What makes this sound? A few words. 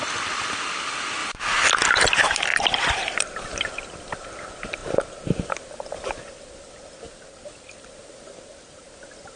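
river water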